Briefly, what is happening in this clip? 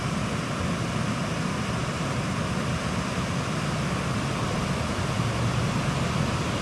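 Steady rushing of muddy flash-flood runoff flowing down the creek channel.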